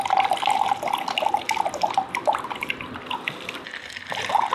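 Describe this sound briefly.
Pomegranate juice pouring and splashing into a glass from a lever-arm manual juicer as pomegranate halves are pressed.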